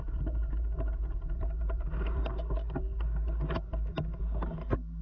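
Mountain bike rolling along a dirt singletrack, heard through the rider's mounted camera: a steady low rumble with many clicks and rattles. There is one sharper knock about four and a half seconds in, and the sound gets quieter near the end.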